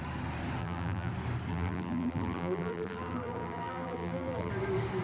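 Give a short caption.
Several demolition derby cars' engines running and revving together, mixed with loud crowd chatter close by.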